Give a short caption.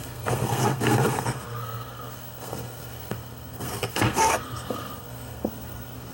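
Bench handling noises while tacking a small surface-mount chip to a circuit board with fine solder.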